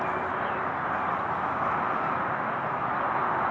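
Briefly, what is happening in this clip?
Steady, faint outdoor background hiss with no distinct events.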